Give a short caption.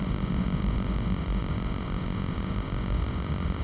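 Steady electrical hum and low rumble from a nest-box camera's microphone, with a few faint, very short high chirps scattered through.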